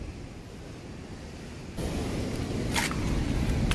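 Wind and surf noise on the microphone. It jumps abruptly louder about halfway through, and two short sharp knocks come near the end.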